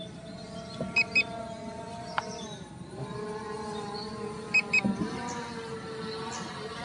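Drone remote controller giving short high warning beeps in pairs, about every three and a half seconds, twice. A faint humming tone runs underneath and drops in pitch about two and a half seconds in.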